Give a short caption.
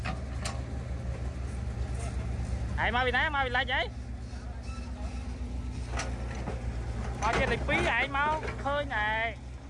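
Diesel engine of a CAT mini excavator running steadily while it digs mud.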